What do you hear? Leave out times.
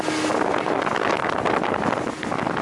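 Outboard-powered motorboat running fast over choppy water, its hull knocking on the waves, with wind on the microphone.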